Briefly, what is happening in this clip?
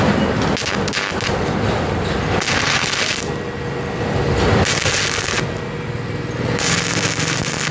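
Stick welding arc on thin steel square tube and flat bar, crackling and sputtering.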